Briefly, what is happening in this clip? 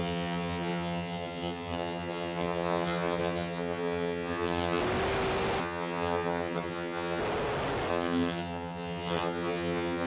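An FPV quadcopter's LHI DX2205 2300KV brushless motors and Racekraft 5051 propellers buzz loudly through the onboard camera's microphone.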